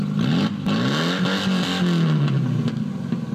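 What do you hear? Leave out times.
Classic Mini MPi's 1.3-litre A-series four-cylinder engine running with no exhaust fitted.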